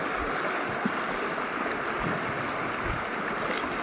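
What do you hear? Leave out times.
River water running steadily.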